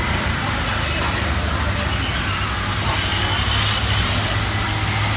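Arc welding machine humming steadily at idle, ready to weld with a 6013 rod, over a faint background rush; the hum grows a little louder near the end.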